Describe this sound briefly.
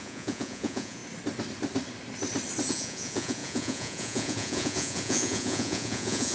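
Heavy loaded freight train of open gondola wagons rolling past at close range, a steady rumble with the fast, repeating clickety-clack of wheelsets over rail joints.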